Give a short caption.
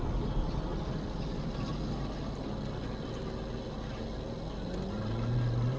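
Traffic at an intersection.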